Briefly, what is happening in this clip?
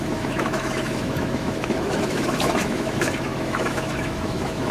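A boat's engine humming steadily under a wash of water sloshing along the hull.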